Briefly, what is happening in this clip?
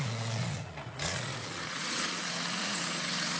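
Mega truck's engine revving hard through a mud pit, its pitch rising and falling with the throttle.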